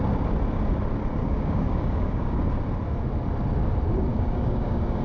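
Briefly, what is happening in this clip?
A motorcycle riding along a city road, heard from on the bike: a steady engine and wind rumble with the noise of traffic around it.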